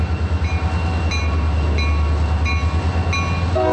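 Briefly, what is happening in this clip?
Two CSX diesel freight locomotives approaching and drawing level, their engines' low drone growing louder as they near.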